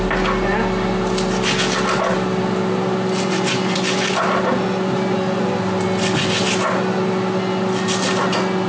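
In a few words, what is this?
knife chopping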